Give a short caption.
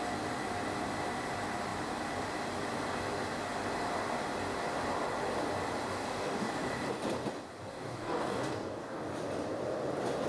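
Nishitetsu 5000 series electric train running at speed, heard from inside the car: steady wheel-on-rail noise with a constant motor whine.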